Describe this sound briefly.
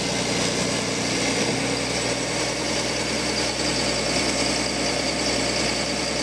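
Diesel engine of a 2006 Blaw-Knox PF-4410 asphalt paver running steadily at an even speed.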